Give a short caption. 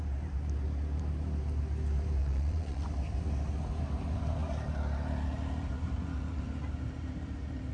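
Porsche Carrera GT V10, in Gemballa Mirage GT form, running at low speed as the car pulls away slowly.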